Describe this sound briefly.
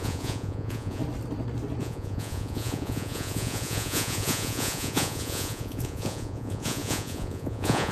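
Light, irregular rustling and small clicks of candy wrappers and plastic bags being handled, over a steady low hum.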